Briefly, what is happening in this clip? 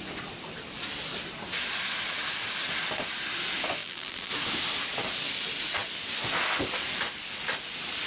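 A handheld cordless power tool running with a loud, steady hissing rush.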